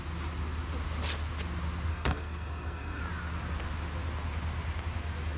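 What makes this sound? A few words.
boot stamp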